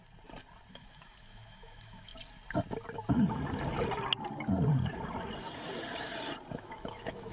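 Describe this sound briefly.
A scuba diver breathing underwater.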